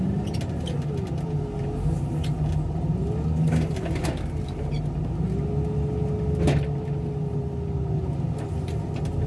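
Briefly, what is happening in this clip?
Heavy equipment diesel engine running under working load, its pitch rising and falling over and over as the load changes, with a few sharp knocks.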